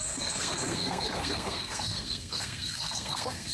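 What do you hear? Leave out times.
Water splashing and light knocks from a small boat being worked on the water. Over it runs a rapid, high, repeated chirping.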